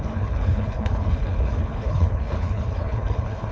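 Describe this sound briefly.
Steady low rumble of a car's engine and road noise heard inside the cabin.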